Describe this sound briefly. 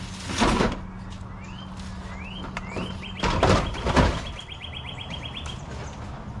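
Plastic tool cases being set down and shoved onto the shelf of a truck's open service-body compartment.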